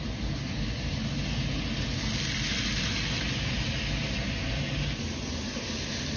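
N-scale model train running over plastic-based model track, a steady whirring rush that swells as the train passes close, loudest about two seconds in, then eases off.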